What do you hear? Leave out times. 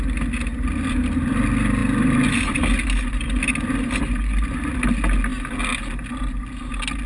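Polaris RZR XP 1000 side-by-side's parallel-twin engine running under varying throttle, its drone swelling and easing.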